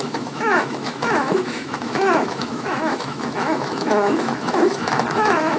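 Newborn American Akita puppies squeaking and whimpering while they nurse: short, high cries that rise and fall, one or two a second.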